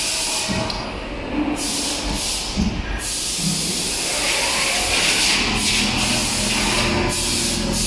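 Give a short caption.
Large automatic sewing machine running.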